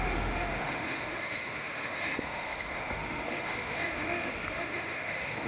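Landxcape LX790 robotic lawn mower running as it mows wet weeds: a faint electric-motor whine that wavers slightly in pitch.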